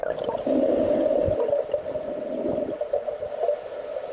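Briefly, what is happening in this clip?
Muffled underwater noise, as heard by a submerged camera in clear spring water.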